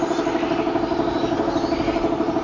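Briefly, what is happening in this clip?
Electric RC touring cars' motors whining, pitch rising and falling over and over as they accelerate and brake around the track. Under them a steady mechanical hum of one constant pitch is the loudest sound.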